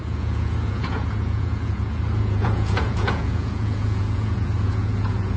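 Hydraulic excavator's diesel engine running steadily as it demolishes a building, with a few sharp knocks around the middle.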